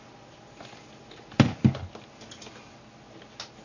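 Two quick knocks about one and a half seconds in, a quarter second apart, then a few lighter clicks: handling noise from hands moving multimeter probes over the open metal chassis on the workbench.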